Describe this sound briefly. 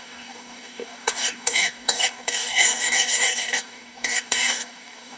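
Metal tongs scraping and clinking against the inside of a large metal wok.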